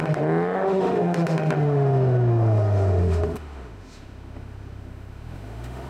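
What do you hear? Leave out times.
BMW G20 330i's B48 turbocharged four-cylinder through a valvetronic performance catback exhaust: several quick revs from idle that fall back to idle.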